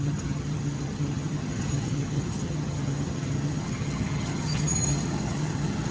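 Steady low rumble of outdoor background noise, with a few faint, short, high chirps about four to five seconds in.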